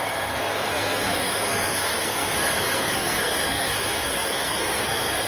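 Hand-held hair dryer running steadily, blowing air through hair. The rush of air gets a little louder and hissier from about a second in, and falls back just before the end.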